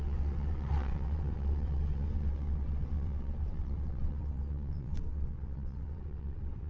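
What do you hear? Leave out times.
Car driving along a town road, heard from inside the cabin: a steady low rumble of engine and tyre noise.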